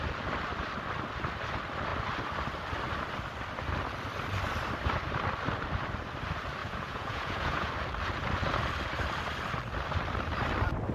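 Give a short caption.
Steady wind rushing over the microphone, mixed with the running noise of a moving vehicle.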